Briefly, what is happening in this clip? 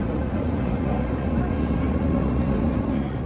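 Inside a Bristol RE bus, its rear-mounted Gardner six-cylinder diesel pulls hard and rises in pitch through the gears.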